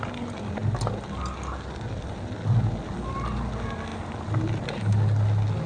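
Bicycle rolling over a rough gravel and dirt path, heard through a handlebar-mounted action camera: a faint low rumble that swells and fades, loudest near the end, with a few sharp ticks and rattles from the bumps.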